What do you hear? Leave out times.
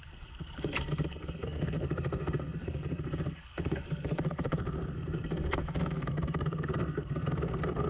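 Muffled underwater rumble picked up by a GoPro camera in its waterproof housing.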